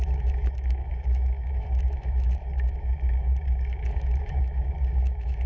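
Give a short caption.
Fat-tire bike riding over packed snow, heard through a handlebar-mounted camera: a loud, steady low rumble from the tires and bike, with small ticks and clicks throughout.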